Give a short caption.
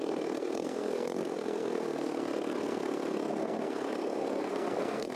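Racing lawnmower's engine running steadily, heard onboard, its note rising and falling a little with the throttle, with scattered small clicks from the rough road.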